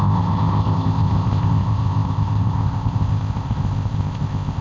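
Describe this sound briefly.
Single-cylinder petrol engine of a Ferrari walk-behind tractor running steadily while its BCS rotary tiller churns soil.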